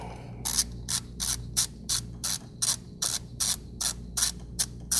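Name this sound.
ratchet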